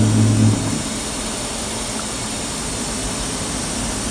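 MultiCam 3000 Series CNC router's servo-driven axes finishing a full-speed parking move: a steady low hum stops abruptly about a second in as the machine brakes at the end of the table. What remains is a steady hiss of running equipment.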